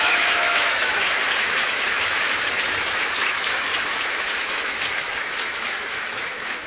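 Crowd applauding and clapping, with a brief whistle at the start, slowly fading out.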